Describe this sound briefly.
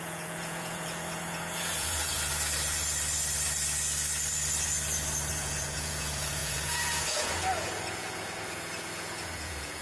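Bandsaw mill's engine running steadily.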